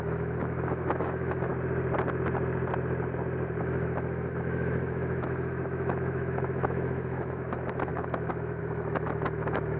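Motorcycle engine running at a steady cruising speed while riding down the road, with wind noise and many short clicks and ticks over it.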